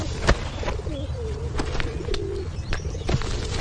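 Laundry being handled and slapped by hand in a washtub, with scattered sharp slaps. A low wavering cooing sound runs through the first half.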